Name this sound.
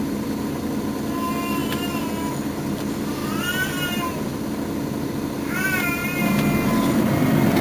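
bus engine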